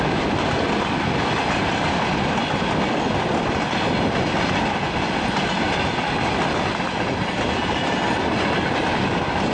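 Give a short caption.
Long freight train hauled by a VL80S AC electric locomotive rolling past, a steady rumble of wagons with wheels clicking over the rail joints.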